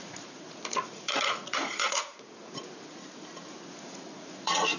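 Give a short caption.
Wooden spoon knocking and scraping against a nonstick frying pan of cooked stir-fry, with the pan itself clattering as it is handled, in irregular bursts of a few knocks at a time.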